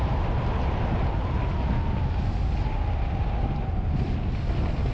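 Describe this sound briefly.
Heavy wind rushing over the camera's microphone while skiing fast down a groomed piste at around 60 km/h, with a faint whistle that slowly falls in pitch.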